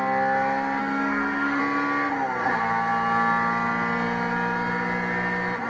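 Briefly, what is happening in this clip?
In-car sound of a Honda Civic EG race car's four-cylinder engine pulling hard under acceleration, its pitch climbing steadily.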